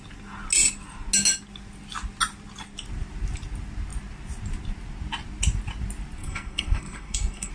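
Close-miked chewing and biting of shabu hot-pot food. A few sharp clicks come in the first second and a half, then steady wet chewing starts about three seconds in, as a fresh bite is taken.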